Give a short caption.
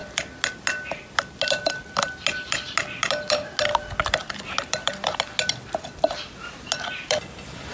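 A metal spoon stirring a thick cream marinade in a cut-glass bowl, clinking rapidly against the glass. The bowl rings faintly under the strikes.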